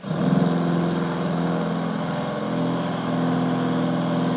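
Cordless drill running steadily while boring a hole through a plywood board. Its motor hum starts a moment in and holds a steady pitch, shifting slightly a little past halfway.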